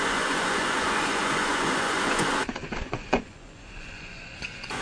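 Steady hiss of background noise with a few faint clicks. About two and a half seconds in it drops abruptly to much quieter for about two seconds, then the hiss comes back.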